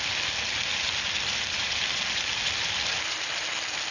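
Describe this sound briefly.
Frog meat and lemongrass sizzling with a steady hiss in a steel frying pan on a portable gas stove.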